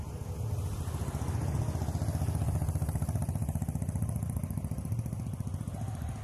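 An engine running close by, a rapid low pulsing with a hiss over it, growing louder to a peak about two and a half seconds in and then easing off.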